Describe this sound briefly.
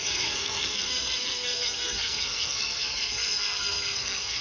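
Hope Pro 4 rear hub freewheeling as the spun rear wheel coasts, its pawls clicking so fast they blend into a steady low buzz. The buzz slowly drops in pitch as the wheel slows.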